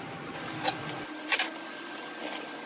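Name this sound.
glass bottle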